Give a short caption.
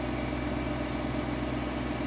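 Passenger boat's engine running steadily while under way.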